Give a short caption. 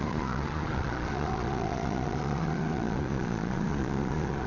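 Indoor go-kart engine running hard at racing speed, heard from the kart's own seat, its pitch rising and falling as the driver lifts and accelerates through the corners.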